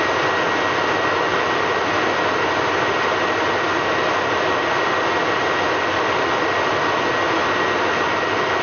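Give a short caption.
Red JR Freight DF200 diesel-electric locomotive idling at a standstill: a steady, loud engine and cooling-fan drone with a thin, steady high whine over it.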